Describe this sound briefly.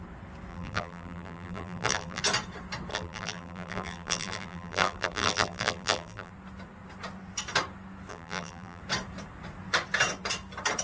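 Flatbed trailer strap winch and webbing being worked by hand: repeated bursts of rapid ratcheting clicks and rattles over a steady low hum.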